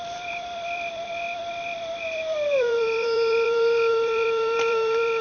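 A person imitating a wolf howl through cupped hands, as done in wolf surveys to draw a reply from wolves: one long howl that rises quickly, holds, then slides down to a lower pitch about two and a half seconds in and holds there.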